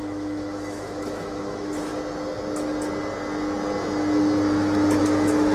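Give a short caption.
Class 362 electric locomotive running past close by, its steady electric hum growing louder as it nears.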